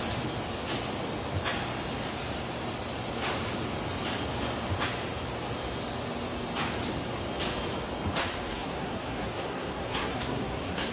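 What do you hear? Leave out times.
Sheet-fed cylinder printing press running: a steady loud mechanical hum and hiss.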